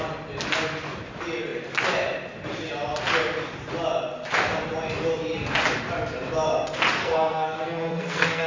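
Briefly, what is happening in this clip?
A young man rapping into a handheld microphone over a steady beat.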